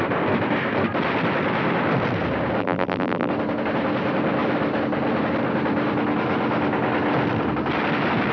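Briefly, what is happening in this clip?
Rapid, sustained machine-gun fire from river assault boats' deck guns raking the riverbank to soften up the landing area, over the steady drone of the boats' engines.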